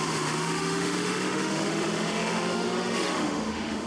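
A vehicle engine at full throttle accelerating in a roll race, its pitch climbing steadily for about three seconds, then dropping sharply at an upshift and pulling again. Wind and road noise run underneath.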